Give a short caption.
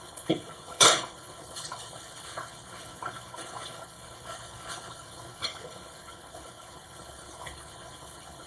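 Metal utensil clinking against a small saucepan of hot oil where battered Oreos are deep-frying.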